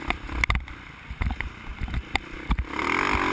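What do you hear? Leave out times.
Dirt bike engine ridden on a rough trail, revving up and easing off again and again.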